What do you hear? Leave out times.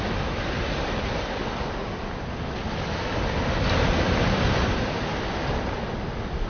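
Ocean surf.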